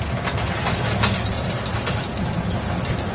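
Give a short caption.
Freight train of loaded flatcars rolling past close by: a steady rumble of steel wheels on rail, with repeated clacks and knocks as the wheels cross rail joints.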